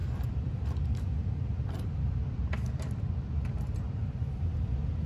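Light metal clicks and taps from handling the parts of a disassembled FX Wildcat MK3 air rifle action: a sharp click at the start, then scattered small ones over the next four seconds, over a steady low hum.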